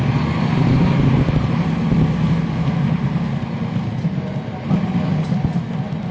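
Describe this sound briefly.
Cummins ISL9 diesel engine of a NABI 40-foot transit bus with a ZF Ecolife automatic, heard from inside the bus as it drives.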